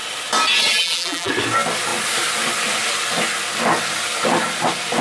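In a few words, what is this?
frying food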